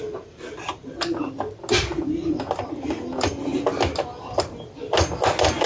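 Screwdriver and plastic parts of an Epson inkjet printer's chassis clicking and knocking as a screw is undone, with a quick run of sharp clicks about four and a half seconds in.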